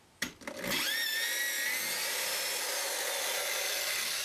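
Electric drill with a 1.5-inch hole saw boring into a mini pumpkin: a click as the trigger is pulled, the motor whine rising to speed about a second in, then running steadily and stopping right at the end.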